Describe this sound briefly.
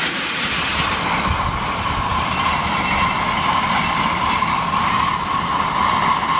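Miniature steam train hauling loaded ridecars along a 7¼-inch gauge track, its wheels rolling on the rail. A steady drone runs under it.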